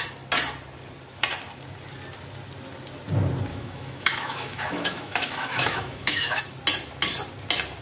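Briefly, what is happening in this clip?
Black soybeans sizzling as they fry in hot mustard oil with onions in a kadhai.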